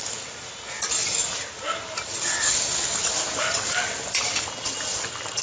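A metal ladle stirring fish curry in a large metal pot, clinking sharply against the pot about half a second in and again, louder, about four seconds in, over the hiss of the curry boiling.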